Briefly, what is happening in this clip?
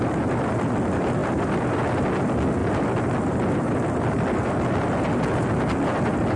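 Wind rushing and buffeting over the microphone of a phone on a moving motorcycle, with the motorcycle's engine and road noise running steadily underneath.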